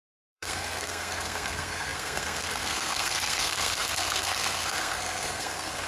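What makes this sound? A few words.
frying pan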